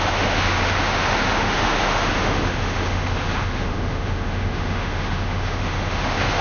清水村, Nangan Township - Tide
Wetlands, Tide
Zoom H6 +Rode NT4
福建省, Mainland - Taiwan Border, 14 October 2014, ~10:00